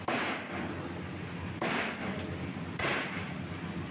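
Meat cleaver chopping raw chicken on a plastic cutting board: three sharp chops spread across the few seconds.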